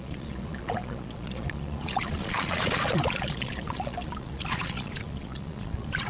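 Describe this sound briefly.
Irregular splashing and sloshing of shallow muddy water as hands grope in it for fish.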